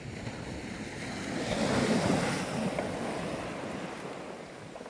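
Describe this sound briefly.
Sea surf breaking and washing over a beach of rounded pebbles and cobbles.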